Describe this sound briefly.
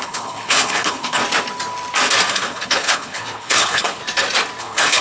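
Chain-link welding machine running, clacking rhythmically as it clamps and welds the links, with lighter clicks between the heavier strikes.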